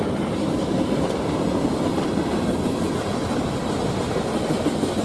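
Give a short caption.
A freight train's cars rolling past close by, a steady loud rumble with the clickety-clack of wheels running over the rails.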